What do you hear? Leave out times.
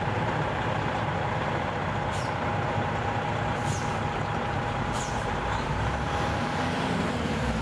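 Freightliner Classic semi-truck's diesel engine running steadily as the tractor unit manoeuvres slowly, with a steady whine over the engine note.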